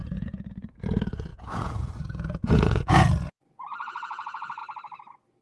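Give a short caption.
A sequence of animal sounds.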